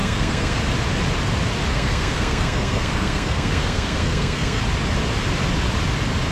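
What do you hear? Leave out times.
Mountain river running over low rapids: a steady rushing of water with a deep rumble underneath.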